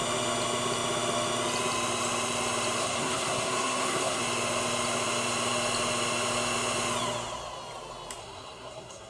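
Small brushed motor running fast with a steady whine and brush hiss, belt-driving a three-phase motor wired as a generator that is charging a battery. About seven seconds in it is switched off and winds down, the whine falling in pitch and fading.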